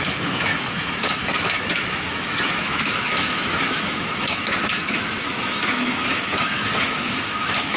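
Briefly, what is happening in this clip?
Passenger coaches of a train rolling past close by: wheels clicking over rail joints over a steady rumble, with a thin wavering squeal throughout.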